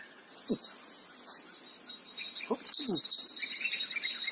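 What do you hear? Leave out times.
Steady high-pitched chorus of crickets.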